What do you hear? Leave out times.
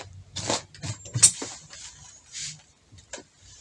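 Fabric rustling and brushing in a string of short, irregular swishes as the folded cloth is smoothed and handled by hand, over a faint steady low hum.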